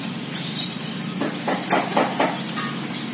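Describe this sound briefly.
Spoon clinking and scraping against plates while eating.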